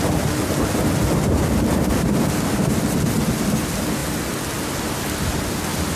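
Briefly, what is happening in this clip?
Steady rain with low rolling thunder.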